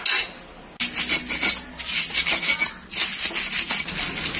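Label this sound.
stone grinder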